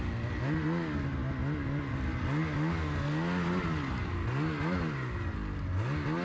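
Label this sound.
snowmobile engine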